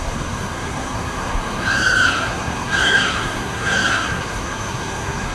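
Limpkin calling: three loud calls about a second apart, starting about two seconds in, each dropping slightly in pitch at its end.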